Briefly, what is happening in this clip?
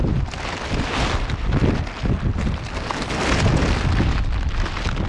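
Wind buffeting the microphone: a loud, uneven rumble that surges up and down, with a hiss of rushing air over it.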